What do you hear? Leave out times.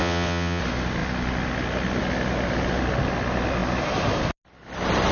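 Small surf waves breaking and washing up the sand around a grounded yacht's hull, with wind buffeting the microphone.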